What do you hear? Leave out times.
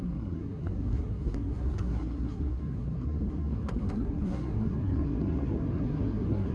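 Inside the cabin of a Boeing 737-700: steady rumble of its CFM56 engines and airflow on short final.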